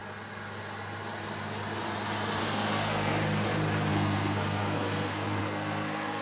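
A vintage car's engine running steadily as the car approaches up a bend, passes close by about three and a half seconds in and moves away, getting louder and then fading.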